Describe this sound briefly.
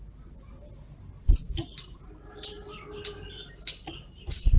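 Caged olive-backed sunbird giving faint, short, high chirps. Four loud sharp knocks, two of them doubled, come from the bird moving about the cage close to the camera.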